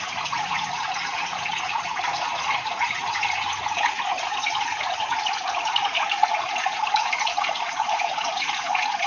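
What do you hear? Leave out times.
Steady rush of bubbling, churning water in a goldfish aquarium, its surface stirred by bubbles.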